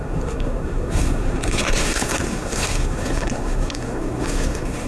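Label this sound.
plastic bag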